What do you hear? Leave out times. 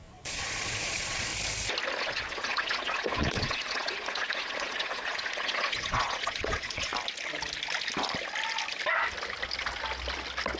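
Water trickling steadily along a shallow concrete channel into a garden pond.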